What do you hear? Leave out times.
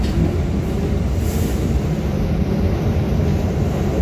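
Ride noise inside an R68A subway car running through the tunnel.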